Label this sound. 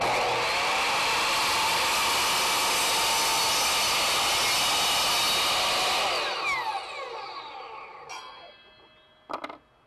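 miter saw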